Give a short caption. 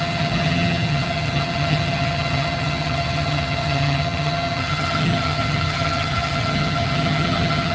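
Field generators for the drone ground control shelters running with a steady machine hum and whine.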